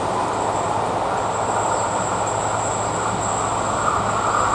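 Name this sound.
train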